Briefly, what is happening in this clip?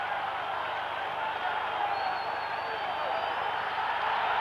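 Football stadium crowd.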